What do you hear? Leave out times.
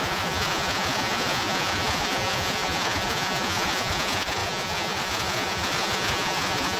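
Heavy rain mixed with hail pelting down, a dense steady hiss.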